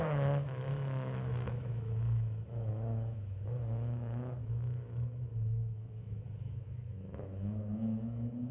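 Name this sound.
car engine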